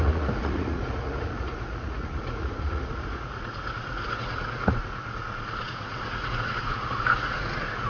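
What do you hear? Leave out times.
Kawasaki Versys 650's parallel-twin engine running at low speed as the motorcycle rolls over a rough, broken road.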